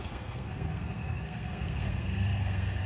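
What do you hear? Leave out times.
An engine running at low revs.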